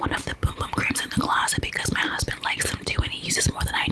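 A woman whispering close to the microphone, in quick, breathy, unvoiced speech.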